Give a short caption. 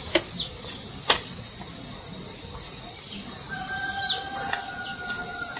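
Insects chirring steadily in two high, even tones.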